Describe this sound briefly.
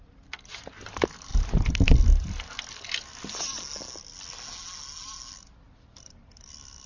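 Fixed-spool fishing reel ratcheting and whirring as line is pulled off against the drag: a barbel has taken the bait and is running.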